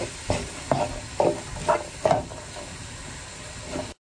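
Sliced onions sizzling as they fry in a frying pan, stirred with strokes that scrape the pan about twice a second. The sound cuts off suddenly shortly before the end.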